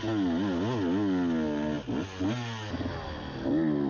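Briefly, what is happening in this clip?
Two-stroke enduro motorcycle engine, heard on board, revving up and down over and over as the throttle is worked over rough trail, with a few short drops where the throttle is closed.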